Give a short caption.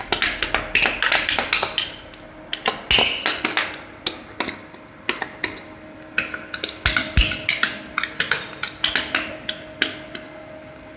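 The metal blade of a hand scraper clicking and scraping against the turning chrome-plated steel roll of a lab two-roll mill as the melted polypropylene sheet is cut and turned on the roll.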